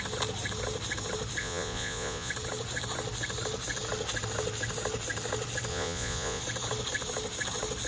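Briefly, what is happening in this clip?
Model tandem steam engine running on live steam: a fast, even run of exhaust beats over a steady hiss of steam.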